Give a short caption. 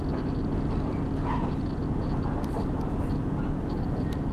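Diesel passenger train of the Jiji Line heard from inside the carriage while running: a steady rumble of wheels on rail with a low engine hum, and short faint squeaks scattered through it.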